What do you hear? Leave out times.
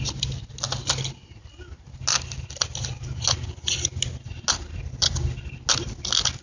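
Handling noise from small plastic toy figures and bead jewelry being moved by hand.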